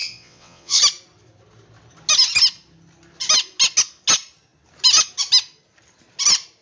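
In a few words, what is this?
conure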